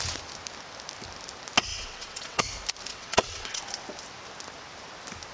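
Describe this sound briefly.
A hatchet chopping wood.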